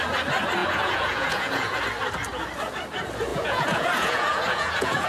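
Audience laughing: many overlapping chuckles and snickers blending into a steady wash of laughter.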